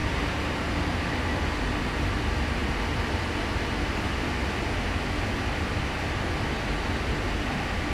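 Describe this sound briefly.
Passenger train running, a steady low rumble heard from inside the carriage.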